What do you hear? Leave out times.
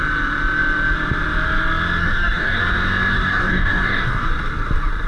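Honda CBF150's single-cylinder four-stroke engine running under way, its pitch rising slowly.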